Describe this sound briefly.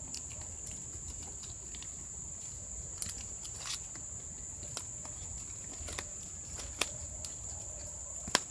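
Coconut palm fronds rustling and crinkling with scattered light clicks as they are woven by hand into a basket bottom, over a steady high-pitched insect drone.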